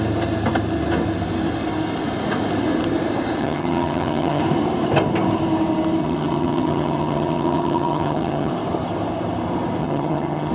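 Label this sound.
excavator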